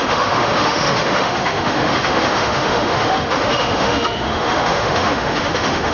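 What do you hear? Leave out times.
Small mine-train roller coaster climbing its chain lift hill: a steady clattering rumble of the cars and lift, with a few brief faint squeaks.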